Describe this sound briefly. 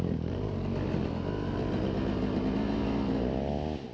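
KTM two-stroke dirt bike engine revving up and down under the rider, the pitch rising and falling with the throttle.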